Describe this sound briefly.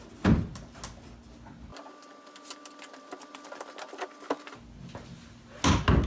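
Plastic rear bumper panel of a Sea-Doo Spark knocking and thudding against the hull as it is pushed back into place.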